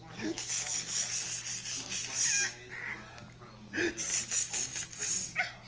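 Baby's quick breathy panting in two runs of short puffs, with a couple of faint high squeaks.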